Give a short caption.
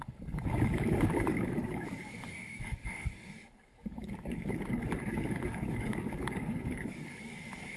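Scuba diver breathing through a regulator underwater.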